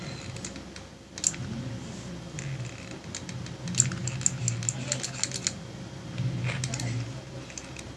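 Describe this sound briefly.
Light clicks and taps from stones being handled and glued on with a hot glue gun.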